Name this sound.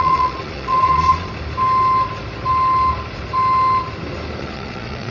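backup alarm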